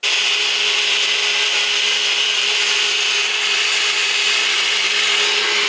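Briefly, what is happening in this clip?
NutriBullet personal blender puréeing a green avocado salsa with water and cilantro. A few knocks as the cup is set onto the base.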